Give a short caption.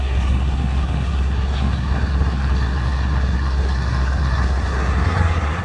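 Diesel engine of heavy earthmoving machinery running.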